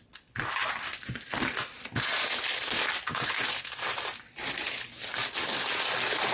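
Diamond painting canvas and its clear plastic cover film crinkling and rustling in irregular spells as the sheet is handled and turned over.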